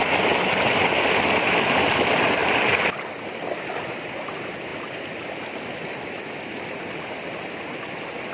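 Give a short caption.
Swollen stream in flood rushing around a wader's legs and spilling over a low ledge: a loud, steady rush of water.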